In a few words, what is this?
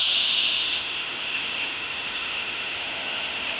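insects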